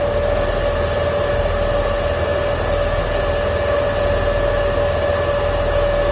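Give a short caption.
Steady machine hum with a constant mid-pitched whine over even fan-like noise, unchanging throughout.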